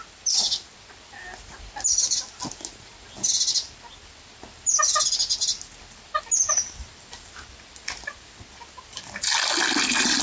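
Poultry giving short, high chirps a few times, then water poured into a vessel for about two seconds near the end.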